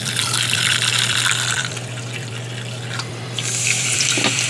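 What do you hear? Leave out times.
Diet Pepsi poured from a can over a glass of ice.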